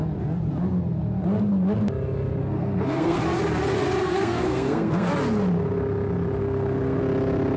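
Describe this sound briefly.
Motorcycle engines running and being revved.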